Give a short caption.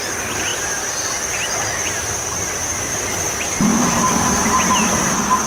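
Steady high-pitched insect drone.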